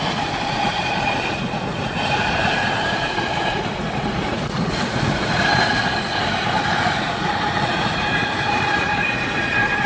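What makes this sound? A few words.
band saw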